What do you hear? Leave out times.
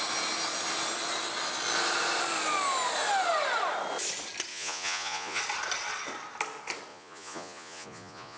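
DeWalt miter saw making two cuts.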